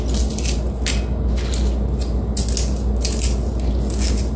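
Crisp air-fried homemade potato chip crackling as it is crushed and crumbled between fingers, in a series of short crunches; the crackle is the sign of a crisp chip.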